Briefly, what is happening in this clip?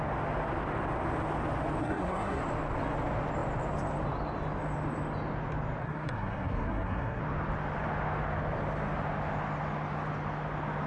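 Steady road traffic on a suspension bridge's road deck: cars passing close by beside the footway, the noise swelling and easing as vehicles go by.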